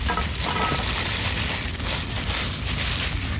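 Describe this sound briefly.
Thin plastic bag crinkling and rustling as small shrimp are shaken out of it onto an aluminium plate, with a few sharp light taps.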